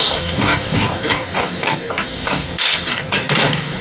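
Irregular metal clicks and knocks as the positive output terminal inside a Lincoln Power MIG 360MP welder is undone by hand, to change the lead polarity; the sharpest knocks come near the end.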